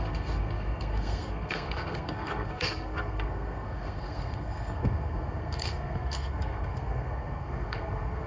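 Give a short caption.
Light, irregular plastic clicks and snaps from the jointed plastic parts of a Dummy 13 action figure being flexed and popped apart by hand.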